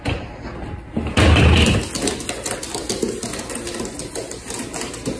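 A bearded dragon's claws clicking and scratching lightly on the paper and plastic of a ring binder as it crawls, in small irregular ticks. A brief rustle comes about a second in and is the loudest sound.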